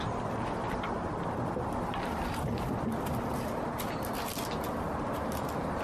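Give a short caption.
Golden retriever chewing on a wooden stick: scattered sharp snaps and clicks of teeth on wood.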